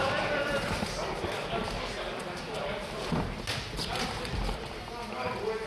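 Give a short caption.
Heavyweight boxers' gloved punches landing and feet shuffling on the ring canvas, heard as scattered sharp smacks and thuds.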